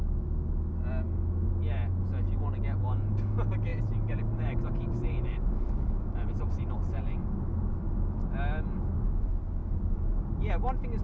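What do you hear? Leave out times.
A MK7 Golf R's turbocharged 2.0-litre four-cylinder engine, heard from inside the cabin over steady road noise. The engine note climbs slowly as the car pulls in gear.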